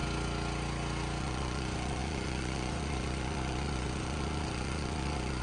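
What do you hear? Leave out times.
A machine running at a steady speed: a continuous drone with a fast, regular low pulse and several steady humming tones.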